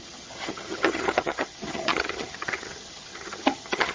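Dry leaves and grit crackling under footsteps and the tyres of a scooter being pushed by hand, in a dense run of crackles, with a few sharp clicks near the end.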